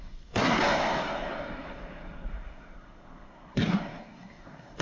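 Wise Guys 500-gram consumer firework cake firing: three sharp bangs, one about half a second in and two more close together near the end, each trailing off in a long fading echo.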